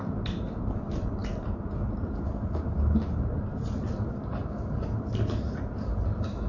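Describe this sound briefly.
Close-up chewing of a bite of steamed dumpling.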